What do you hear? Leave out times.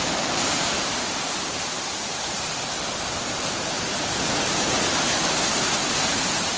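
Baltic Sea surf breaking and washing up a sandy beach.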